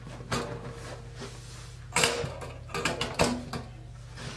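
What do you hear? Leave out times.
Small parts, wires and tools handled on a wooden workbench: scattered clicks and knocks.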